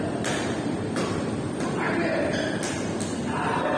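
Badminton rackets hitting a shuttlecock in a rally: about five sharp smacks at uneven intervals, with voices in the hall.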